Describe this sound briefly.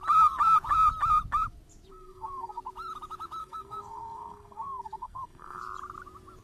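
Zebra doves (perkutut) singing.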